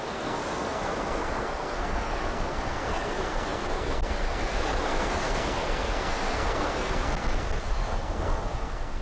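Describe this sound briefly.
Ocean surf: small waves breaking and washing up the sand in slow surges, rising and easing several times. Wind rumbles on the microphone through most of it.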